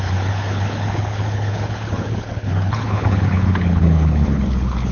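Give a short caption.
Heavy diesel engine of an earth-moving machine working, its pitch rising and falling as it revs up and eases off under load.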